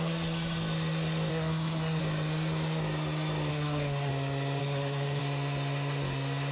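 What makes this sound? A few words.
cut-off saw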